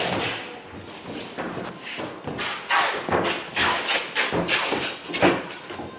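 Irregular thuds and rustles, several a second, from cartons and packing material being handled.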